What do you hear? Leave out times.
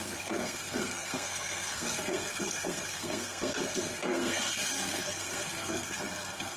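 Chopped tomatoes and onions sizzling in an aluminium pot on a gas stove, a steady hiss, with a ladle knocking and scraping against the pot a few times as it stirs.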